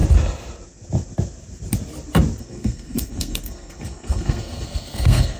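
Plastic filament spool being pressed and turned on a coil of filament, giving scattered light clicks and knocks, with the loudest knock about four and a half seconds in.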